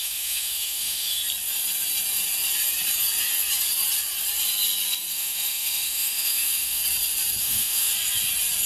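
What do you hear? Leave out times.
Handheld angle grinder cutting through a sheet of OSB board with a loud, steady, high-pitched whine.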